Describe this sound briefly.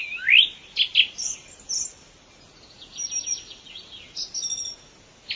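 Songbirds singing: short, varied phrases of high chirps, sweeping notes and rapid trills.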